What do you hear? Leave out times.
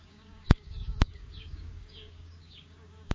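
Wild bees buzzing as they fly close around the nest holes of an insect hotel, a low hum that swells and fades as they pass. Several sharp clicks.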